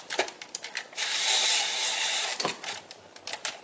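Spiralizer blade shaving a peeled turnip into thin noodles: a knock, then a rasping scrape lasting about a second and a half, ending with another knock.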